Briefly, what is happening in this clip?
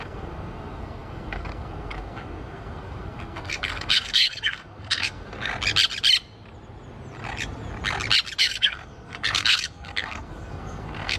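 Orange-chinned parakeets giving shrill, chattering squawks in several bouts.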